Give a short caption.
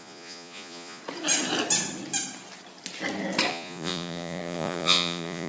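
Puppies playing, with several short high-pitched squeals and yips over lower rough play noises.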